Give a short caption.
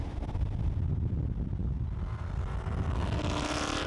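Chevrolet Camaro SS V8 engine heard from inside the cabin at highway speed, loud with road noise.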